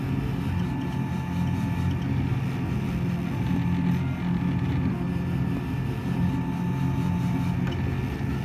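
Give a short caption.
Delta 3D printer printing, its stepper motors whining in short tones of shifting pitch that come and go as the effector moves, over a steady fan hum. The motors are driven by an Arduino Due on a hacked RAMPS 1.4 board, and the printer runs quietly.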